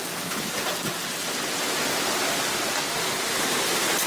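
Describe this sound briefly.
Heavy cyclone rain pouring down onto flooded ground.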